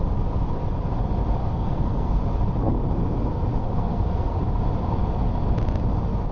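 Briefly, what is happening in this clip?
Road and wind noise inside a 2016 Ford Escape driving fast on a wet road, with a deep steady rumble and a few sharp clicks.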